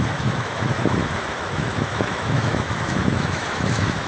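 Floodwater rushing across a submerged road, with wind gusting on the microphone as a low, uneven rumble.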